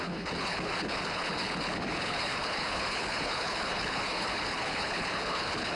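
Strings of firecrackers going off at close range in a dense, continuous crackle, very loud and unbroken.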